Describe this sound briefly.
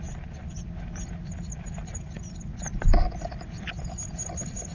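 A brood of blue tit nestlings begging in the nest box.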